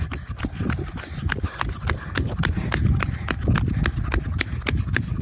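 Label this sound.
footsteps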